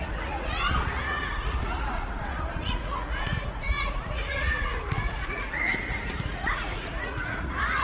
Mülheim, Köln, Deutschland - playground, evening ambience
Köln Mülheim, summer evening, playground
(Sony PCM D50, Primo EM172)
Köln, Germany, 15 August 2016, 20:20